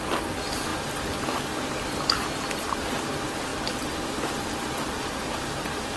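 A person eating instant noodles close to the microphone: soft wet chewing and slurping, with a few short, sharp mouth clicks scattered through it.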